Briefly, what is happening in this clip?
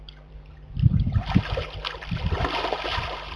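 Brown bear cub splashing and sloshing in a shallow muddy pool: short bursts of splashing.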